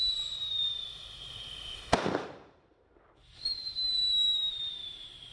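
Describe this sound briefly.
Two whistling firecrackers (mercon tandur) go off one after the other.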